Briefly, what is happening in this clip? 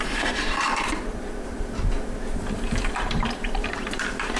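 Granulated sugar poured from a plastic measuring cup into a pitcher of iced hibiscus tea.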